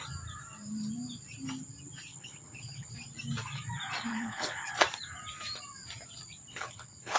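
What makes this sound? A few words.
running water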